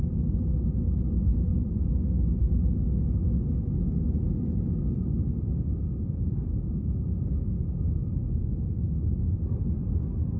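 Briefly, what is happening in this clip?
Airbus A320-200 jet engines and airflow heard from inside the cabin: a loud, steady rumble with a steady mid-pitched engine hum over it, which suggests the aircraft is climbing after takeoff.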